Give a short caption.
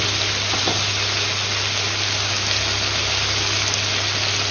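Chopped onions, garlic and tomatoes frying in oil in a clay pot, a steady even sizzle.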